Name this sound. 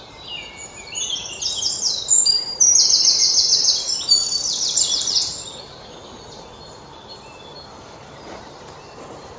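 bird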